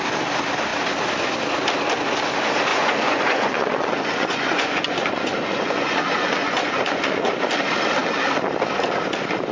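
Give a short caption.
British Rail Class 14 diesel-hydraulic locomotive D9521, its Paxman Ventura diesel engine running, approaches and grows steadily louder.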